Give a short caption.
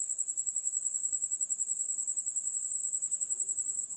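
Cricket trilling: one steady, high-pitched note pulsing rapidly.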